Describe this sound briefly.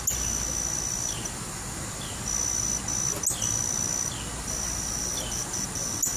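High-pitched insect trilling, cricket-like, in long runs with short breaks. Over it come sharp clicks and taps, several of them louder than the trilling, as hardened hypertufa pieces and their mold are handled and pulled apart.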